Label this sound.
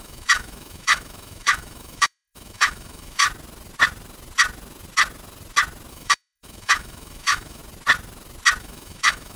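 clock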